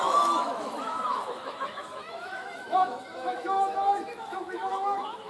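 Several people's voices chattering at once on a rugby pitch, overlapping and with no clear words, and a single sharp click near the end.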